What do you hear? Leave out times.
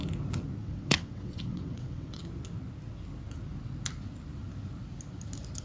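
Plastic parts of a Transformers MP-39 Sunstreaker figure clicking as its legs are handled.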